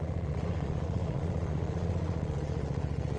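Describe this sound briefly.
Craftsman riding lawn mower's engine running steadily as the mower drives along, loud and close.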